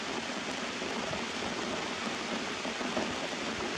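Steady rain falling on leaves and rocks.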